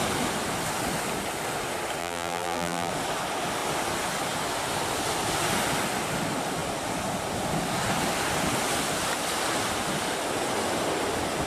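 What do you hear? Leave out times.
Sea surf: choppy waves breaking around rocks and washing onto the shore, a steady rushing wash.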